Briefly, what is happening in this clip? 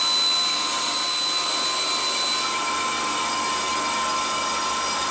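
Emco Swing band saw running with a steady whine, its blade cutting a thin white sheet.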